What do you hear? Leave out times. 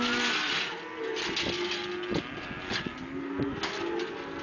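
A herd of cattle mooing, many calls overlapping one after another.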